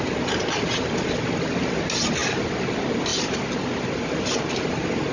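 Metal spatula stirring thick tomato sauce in a stainless steel frying pan: short scrapes and clinks against the pan at irregular moments, the loudest a little after two seconds in, over a steady hiss.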